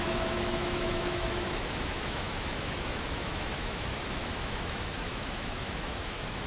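Steady, even sound-masking noise like pink noise, slowly getting quieter. A sustained chord of several held tones dies away about one and a half seconds in.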